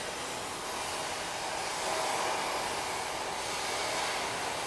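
Cutting torch running with a steady hiss as it cuts through the steel front crossmember of a truck frame.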